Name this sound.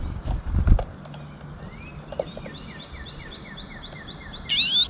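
songbird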